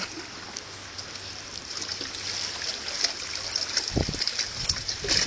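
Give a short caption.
Water lapping and splashing at the edge, a steady trickling hiss full of small splashes.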